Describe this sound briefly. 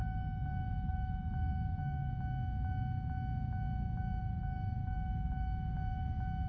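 Level-crossing warning alarm sounding one steady, unbroken tone over a low rumble of waiting traffic.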